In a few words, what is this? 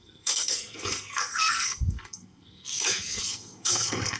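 pouring water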